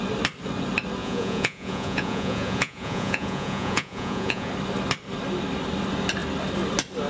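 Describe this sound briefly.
Hot steel rebar being struck against an anvil and steel plate in blacksmith forging.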